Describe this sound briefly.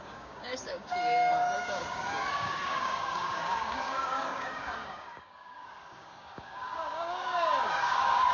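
Crowd of spectators calling out and cheering, many voices overlapping and echoing in an indoor pool hall.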